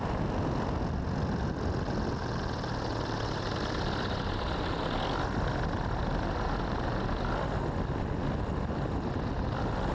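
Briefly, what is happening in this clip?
Steady, loud rush of airflow buffeting the microphone of a paraglider turning in a tight spiral.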